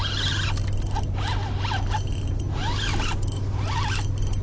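Spinning reel being cranked in short spurts while fighting a fish on a bent rod: a rasping, whirring mechanical sound that comes and goes about once or twice a second.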